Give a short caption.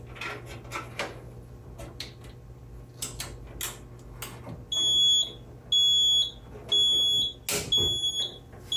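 Fire alarm control panel's piezo sounder beeping.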